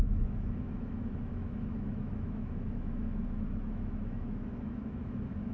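Steady low rumble of the Rivian R1T electric pickup rolling slowly along a dirt trail: tyre and road noise, with no engine sound.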